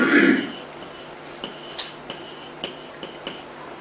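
Chalk writing on a blackboard: a series of faint sharp taps and short scratches as the stick strokes out a word. A brief soft vocal murmur comes right at the start.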